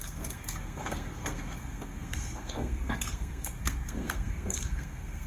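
A person chewing tender barbecued rib meat with the mouth close to the microphone: irregular wet clicks and lip smacks.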